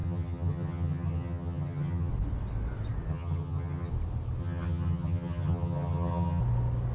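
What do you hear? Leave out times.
Sunbirds giving short, high, thin chirps that slide downward, scattered through, over a steady low rumble.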